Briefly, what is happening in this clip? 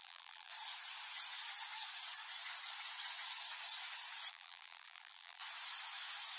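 Many bats squeaking and chittering at once: a dense, continuous, high-pitched chatter with no low sounds under it.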